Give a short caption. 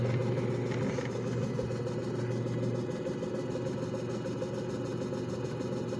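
JFJ Easy Pro disc repair machine running a repair cycle: a steady, even motor hum.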